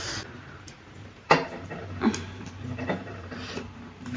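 Close-miked eating sounds of spicy ramen noodles: chewing and a breathy slurp near the start. About one and a half seconds in comes a sharp click of chopsticks against the ceramic plate, the loudest sound, followed by a few lighter clicks.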